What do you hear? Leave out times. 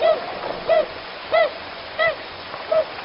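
A bird calling over and over.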